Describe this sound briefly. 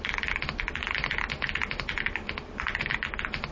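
Steady typing on a Leobog Hi75 mechanical keyboard fitted with "Cowbell" frankenswitches: Holy Panda stems in Zifriend Panda Silent housings. A dense run of key clacks, broken by a few brief pauses.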